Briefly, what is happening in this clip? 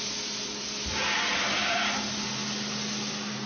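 A vertical machining centre's automatic tool changer at work: repeated short bursts of compressed-air hiss, about a dozen of them, from the pneumatic tool release and air blast at the spindle. Under them runs a steady machine hum.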